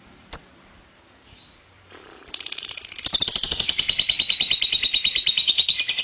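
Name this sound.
lovebird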